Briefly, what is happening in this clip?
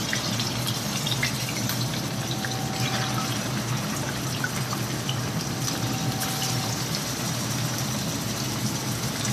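Raw chicken pieces sizzling in hot ghee in a karahi.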